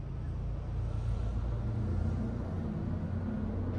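Steady low rumble of a running vehicle, engine drone under road noise.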